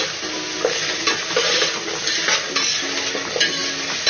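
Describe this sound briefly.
Chopped onions dry-frying without oil in a hot stainless steel pan with whole spices, a steady sizzle. A steel ladle stirs them, with frequent clicks and scrapes against the pan.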